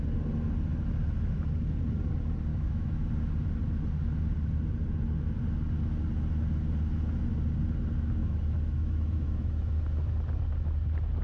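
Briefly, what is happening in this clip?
Small airplane's engine droning steadily, heard inside the cabin with wind rushing loudly through the open door.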